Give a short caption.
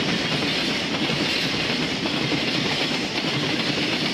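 Freight train of container wagons passing close by, a steady loud rolling noise with the wheels clattering rhythmically over rail joints.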